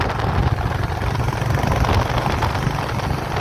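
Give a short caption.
Motorcycle under way on the road: a steady low engine rumble mixed with wind noise over the microphone.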